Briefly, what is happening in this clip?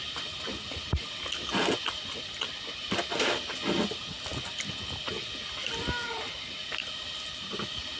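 A cat meowing, several short calls rising and falling in pitch.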